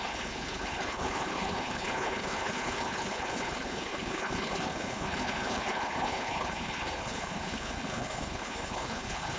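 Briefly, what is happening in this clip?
HH-65 Dolphin helicopter hovering: its twin turboshaft engines and rotors run at a steady loud level, with a steady whine over the rotor noise.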